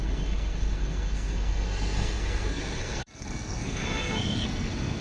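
Steady low rumble of vehicle and road noise. It cuts off abruptly about three seconds in, then resumes with short high-pitched tones over it.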